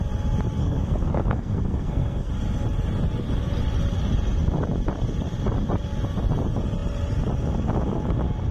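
Kato HD514MR-7 excavator's diesel engine running steadily under hydraulic load while the boom and arm are worked and the upper structure swings, with a few short knocks along the way.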